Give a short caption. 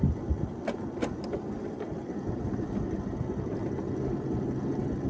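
7½-inch gauge ride-on locomotive pulling a loaded flatcar along the track, running steadily with a low tone that rises and falls. Its wheels click sharply now and then over the rail joints.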